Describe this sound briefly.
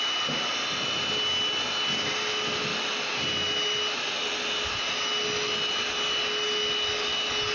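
Einhell TE-VC 18 18-volt cordless handheld vacuum switched on, running with a steady high whine and a rush of air while sucking up coarse eco cat litter, a bit loud.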